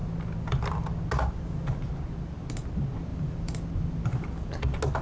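Keys of a computer keyboard typed in sparse, irregular strokes: a few keystrokes around a second in and a quick run near the end, over a steady low hum.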